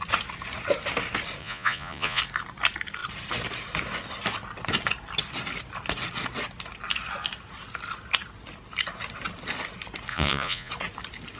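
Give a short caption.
Close-up eating sounds: biting and chewing KFC Golden Egg Crunch fried chicken, its salted-egg crumb coating crackling between wet chewing, and fingers tearing the chicken apart. The coating is about an hour old and does not crunch loudly.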